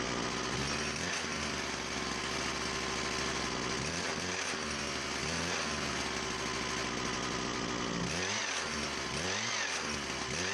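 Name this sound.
hedge trimmer engine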